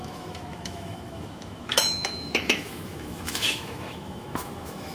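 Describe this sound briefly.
Irregular sharp metallic clinks and knocks of a ratchet and socket against the alternator and engine as the alternator is unbolted.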